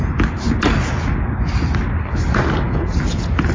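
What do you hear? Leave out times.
Tennis rally.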